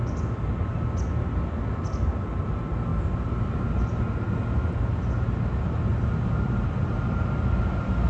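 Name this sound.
motor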